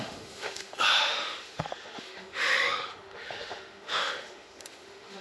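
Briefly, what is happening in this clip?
Flies buzzing close around the microphone.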